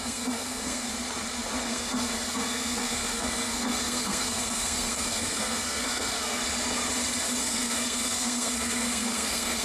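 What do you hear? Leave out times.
Steam tank locomotive hauling a train of coaches, with a steady hiss of steam.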